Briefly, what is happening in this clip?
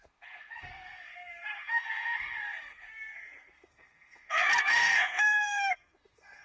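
Several penned roosters crowing one after another, about a dozen crows in all, some running into each other.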